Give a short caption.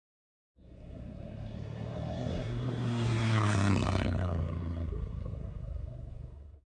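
Honda CRF1000L Africa Twin's parallel-twin engine, breathing through a LeoVince LV One slip-on exhaust, pulling away and revving up hard. After a brief silent cut come three separate flybys, each swelling to a peak as the bike passes and falling in pitch as it goes away, with short gaps of silence between them.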